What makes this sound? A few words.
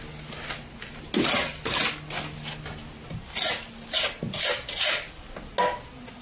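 mortar scraping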